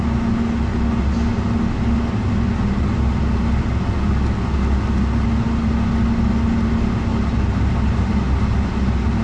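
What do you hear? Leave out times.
Steady hum and low rumble of a Tesla Model Y's climate-control fan running in Dog Mode, heard inside the closed, parked cabin.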